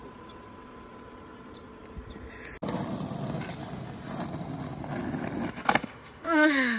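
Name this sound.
skateboard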